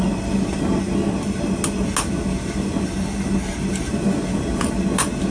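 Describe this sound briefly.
Light metallic clinks and taps of steel tools and hot round steel bar being handled and worked on a steel block and bending jig.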